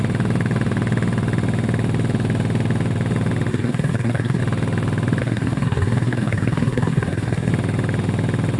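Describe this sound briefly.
Royal Enfield Classic 500 EFI's single-cylinder engine running at a steady cruise, its exhaust thump picked up from just above the exhaust pipe. The engine note and level hold even throughout, with no revving or gear change.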